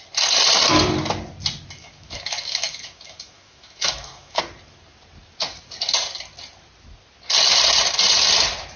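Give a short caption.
A 2-ton chain fall (manual chain hoist) hand-pulled in strokes under load: the chain rattles and the ratchet pawl clicks.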